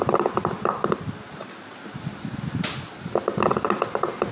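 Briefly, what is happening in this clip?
Seal-carving knife cutting into the face of a Helan stone seal, chipping stone away.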